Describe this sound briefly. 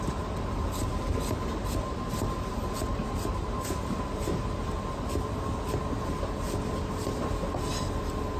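Chinese cleaver slicing bitter gourd on a cutting board: a run of short, uneven chopping knocks. Underneath is a steady low hum with a faint high tone.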